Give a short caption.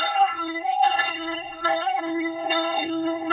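The third bell of the Kreuzkirche in Wehrendorf ringing on its own. Its strokes fall evenly, and each one leaves a lingering ringing tone.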